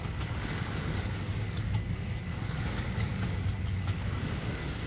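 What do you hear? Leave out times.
A motorboat engine running low and steady.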